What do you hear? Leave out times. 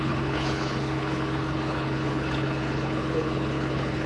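Steady low electrical hum with background hiss from the public-address sound system, carried by the open microphone.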